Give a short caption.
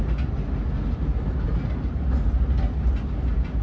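Narrow-gauge forest railway train running, heard from an open-sided passenger car: a steady low rumble.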